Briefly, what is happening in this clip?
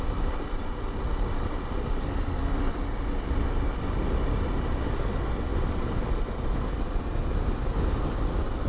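KTM 890 Adventure parallel-twin motorcycle cruising at road speed, its steady engine drone under heavy wind buffeting on the microphone.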